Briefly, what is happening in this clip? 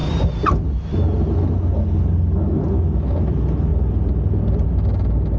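Steady low rumble inside a glider's cockpit as it lands and rolls along the ground: airflow with the main wheel running over the surface.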